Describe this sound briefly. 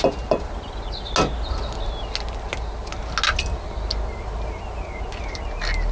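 An egg cracked against a glass measuring jug: a few light taps.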